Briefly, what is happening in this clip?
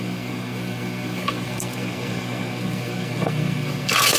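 Metal parts clinking while the hammer, spring and anvil of an impact driver's hammer mechanism are handled and fitted together.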